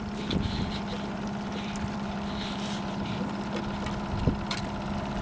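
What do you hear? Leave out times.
Small outboard motor running steadily at a low, even speed, pushing the boat along.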